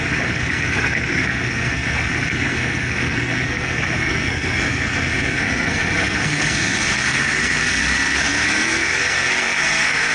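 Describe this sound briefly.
Factory stock dirt-track race car's engine running hard at racing speed over a steady rush of noise.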